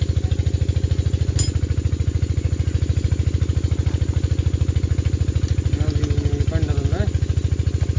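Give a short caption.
An engine running steadily at a constant speed, a continuous low pulsing drone, with faint voices in the background at times.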